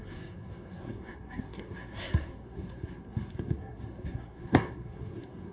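Bread dough being kneaded by hand on a countertop: soft, irregular thuds as the heels of the hands push and fold it, with one sharper knock a little before the end.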